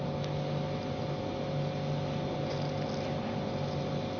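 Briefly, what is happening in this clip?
Steady machine hum throughout, with a few faint short scrapes of a straight razor shaving stubble off the cheek and jaw.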